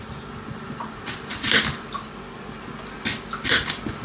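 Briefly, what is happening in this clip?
Kitchen knife slicing through an apple and knocking down onto a cutting board: a few short, sharp knocks.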